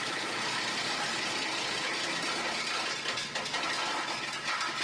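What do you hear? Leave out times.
PTO-driven wood chipper on the back of a compact diesel tractor chewing through branches, with steady cracking and crunching over the tractor engine's even run.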